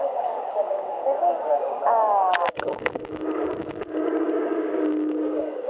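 Voices echoing in a pool hall, then a splash, and about three seconds of muffled underwater pool sound: bubbling and crackling over a steady low hum.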